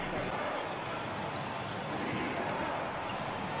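Steady arena noise during a basketball game, with murmur from a small crowd and sounds from the court.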